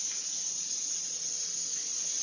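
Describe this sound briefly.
Chicken patties frying in oil in a pan: a steady, even sizzling hiss.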